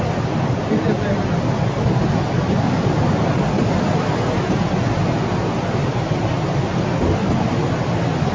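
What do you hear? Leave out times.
Rushing white water of Huka Falls, the Waikato River forced through a narrow rock channel, heard as a loud, steady wash of noise.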